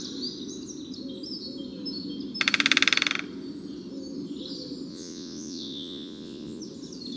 Pamber Forest Nature Reserve, Silchester UK - Greater Spotted Woodpeckers drumming
There is talk of Lesser Spotted Woodpeckers in this location, ( I didn't see one). I spent the second of two mornings in this wonderful wood listening to Greater Spotted Woodpeckers drumming, it is their time I think. Sony M10 inside a parabolic reflector, an unedited recording including me making adjustments and rustling about.